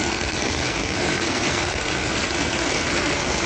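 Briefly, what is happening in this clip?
Kerala temple-festival fireworks (vedikettu): a continuous, dense barrage of firecracker explosions, the blasts packed so tightly they merge into one loud, unbroken din without a pause.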